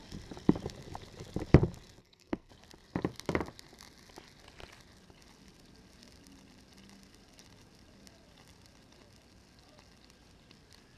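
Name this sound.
handling noise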